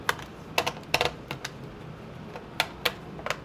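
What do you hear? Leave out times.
Small screwdriver and fingers clicking and tapping on the plastic bottom case of a Dell Inspiron 1525 laptop while its access-cover screws are undone: irregular sharp clicks, sometimes two or three close together, over a faint low hum.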